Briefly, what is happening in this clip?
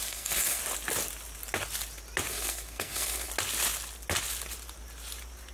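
A hand tool chopping into a rotten log.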